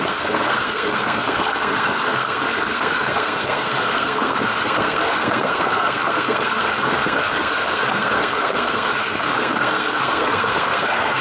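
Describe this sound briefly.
Water rushing and splashing along the hull of a Pacer sailing dinghy driving through choppy water, a steady hiss of spray and wash.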